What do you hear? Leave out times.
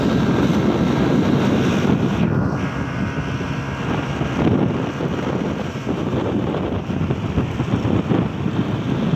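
Yamaha Aerox scooter's single-cylinder engine, bored out to 190 cc, running steadily under load while climbing a hill.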